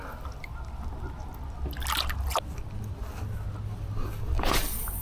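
A few short splashes and knocks of water, the loudest near the end, over a low rumble.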